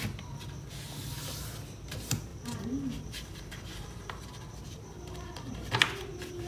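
A sheet of paper being folded and creased by hand against a wooden tabletop: soft rustling, a brushing slide about a second in, and small taps and clicks, the sharpest about five and a half seconds in.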